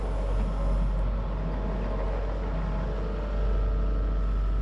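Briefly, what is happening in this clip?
Compact track loader's diesel engine running steadily with a deep rumble as the machine works with its grapple.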